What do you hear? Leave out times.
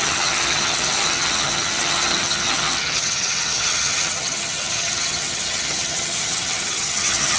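Heavy hail falling: a dense, steady clatter of hailstones striking the ground and surrounding surfaces.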